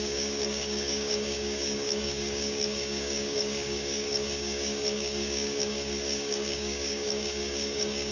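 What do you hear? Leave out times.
Dump truck's diesel engine idling steadily, heard from inside the cab.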